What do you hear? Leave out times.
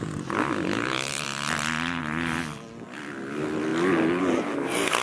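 Motocross dirt bike engines revving hard and backing off as the bikes jump and corner, pitch sliding up and down with each throttle change, one bike after another, with short dips where the sound cuts between clips.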